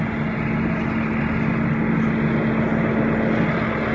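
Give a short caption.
New Holland T6.145 tractor engine running with a steady hum as the tractor drives up towing a McHale V660 round baler.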